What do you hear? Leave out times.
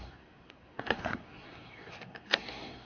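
Soft rustling and light clicks of a CD booklet's pages being handled and turned, in a few scattered bursts with quiet between them.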